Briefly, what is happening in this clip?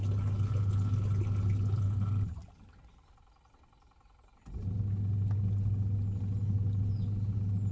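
Twin-tub washing machine's wash motor driving the pulsator.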